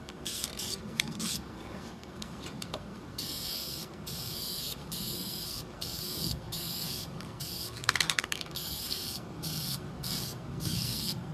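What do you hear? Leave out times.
Aerosol spray-paint can hissing in many short bursts as a guitar body is coated.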